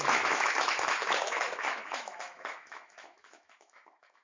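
Audience applauding, a dense patter of many hands clapping that thins out and fades away over the last couple of seconds.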